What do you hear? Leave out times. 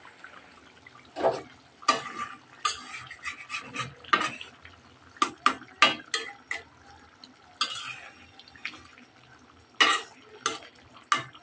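Metal spatula stirring a thick fish curry in a metal pan.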